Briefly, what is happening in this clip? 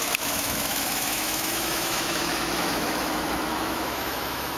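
Scania T-series V8 diesel with an open exhaust pipe running at low revs as the truck and trailer move off slowly.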